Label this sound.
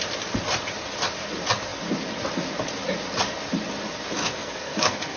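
kitchen work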